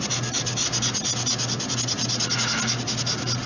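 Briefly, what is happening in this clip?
Felt-tip alcohol marker, a Spectrum Noir, scratching lightly across a gesso-primed coloring-book page in quick short strokes. Faint, over a steady low hum.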